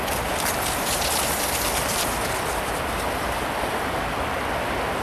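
A steady rushing hiss of outdoor noise, with a few crisp crunching steps through frosty grass in the first two seconds.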